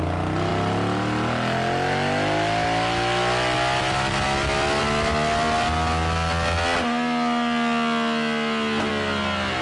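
Yamaha VMAX V4 engine pulling hard under load on a chassis dynamometer, its pitch climbing steadily for about seven seconds. The rider then lets off: the sound breaks off sharply and the engine winds down to a lower, steadier note.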